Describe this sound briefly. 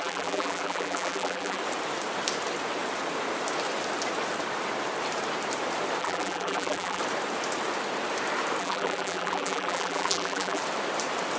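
Steady rain falling onto wet ground and shallow puddled water: a constant hiss with occasional sharper, close drop splats.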